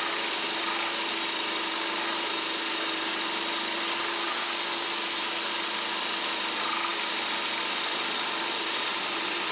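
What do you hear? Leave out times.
Electric power drill driving a carbide end mill in a tapered-roller-bearing toolpost drill, milling 316 stainless steel: a steady motor hum and high tone over the continuous noise of the cut.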